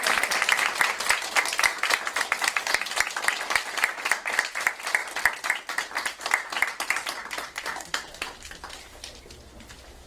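A small audience applauding. The clapping is dense at first, thins into scattered separate claps, and dies away about eight and a half seconds in.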